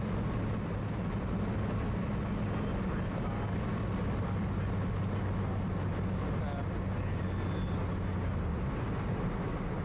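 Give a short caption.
Dodge Viper SRT-10's V10 engine heard from inside the cabin, pulling hard through the gears. Its pitch climbs in several long rises, each ending in a sudden drop at an upshift.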